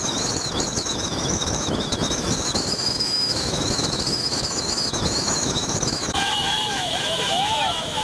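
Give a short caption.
Loud road noise of a moving convoy of cars and motorcycles, mixed with voices and a continuous high wavering squeal.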